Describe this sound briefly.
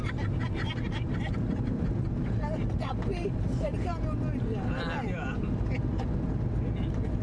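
Steady engine and road rumble inside the cabin of a moving Maruti Suzuki Ertiga, with voices talking over it.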